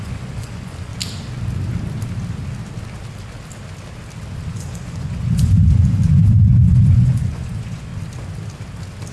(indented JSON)
{
  "title": "Storm from inside barn, Mooste Estonia",
  "date": "2012-07-29 19:35:00",
  "description": "sound reflections from the storm outside",
  "latitude": "58.16",
  "longitude": "27.19",
  "altitude": "43",
  "timezone": "Europe/Tallinn"
}